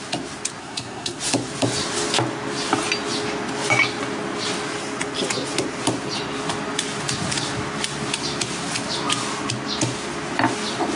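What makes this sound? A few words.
mortar and pestle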